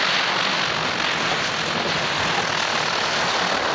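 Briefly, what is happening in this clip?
B-24 (PB4Y-1) Liberator's four radial piston engines running.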